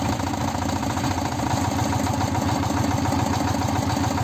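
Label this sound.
power tiller engine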